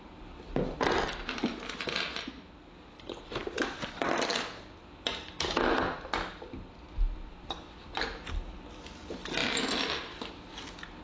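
Handling noise: a zippered carrying case and small camera accessories picked up, moved and set down on a tabletop, giving rustling and light clattering in a handful of irregular short bursts.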